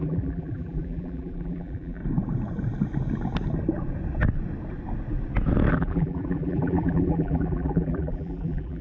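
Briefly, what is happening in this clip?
Underwater ambience on a scuba dive.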